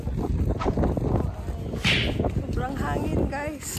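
Wind buffeting the phone's microphone in a steady low rumble. A short hissy swoosh comes about halfway through, and brief voices follow near the end.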